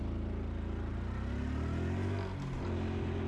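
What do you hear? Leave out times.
Honda Super Cub C125's air-cooled single-cylinder 125 cc engine and exhaust heard while riding, with wind and road noise.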